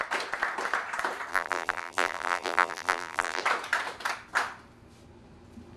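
A roomful of people applauding, a dense patter of hand claps that dies out about four and a half seconds in.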